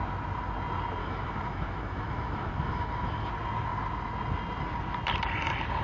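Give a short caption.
Stainless-steel passenger train rolling away on the track.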